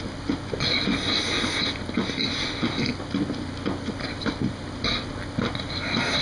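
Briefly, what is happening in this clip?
A person chewing a mouthful of small pellet-shaped sweets close to the microphone.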